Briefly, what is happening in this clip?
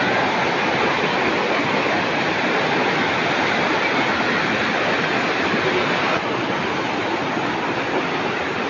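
Steady rushing of a fast, swollen river in flood.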